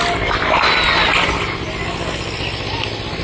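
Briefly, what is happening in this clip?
Shallow pond water splashing and sloshing as fish thrash at the surface and a cast net is hauled in by hand, with a few sharp splashes.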